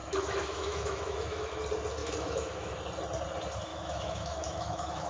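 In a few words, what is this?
water tap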